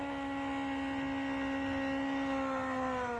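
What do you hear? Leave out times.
Superbike engine idling.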